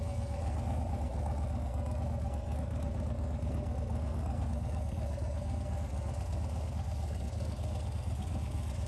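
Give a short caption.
2013 Harley-Davidson Dyna Street Bob (FXDB) with a stock 103-cubic-inch V-twin, idling steadily through an aftermarket Bassani exhaust.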